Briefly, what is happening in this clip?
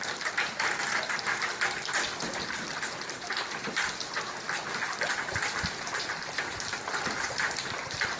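Heavy rain falling steadily: a dense, even hiss of drops with many small splatters and ticks.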